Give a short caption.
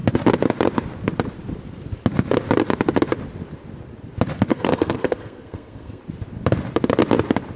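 Aerial fireworks display.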